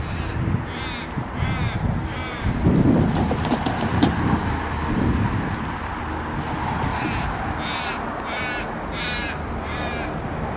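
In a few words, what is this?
bird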